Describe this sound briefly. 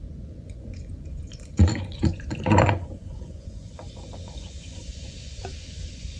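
Mountain Dew poured from a plastic bottle onto ice in a glass.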